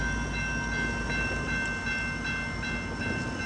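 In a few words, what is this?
crossing bell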